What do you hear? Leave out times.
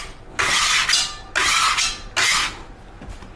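Metal bench knife scraping along the countertop as it pushes and rounds sourdough in pre-shaping.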